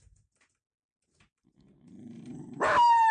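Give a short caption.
Dog growling low.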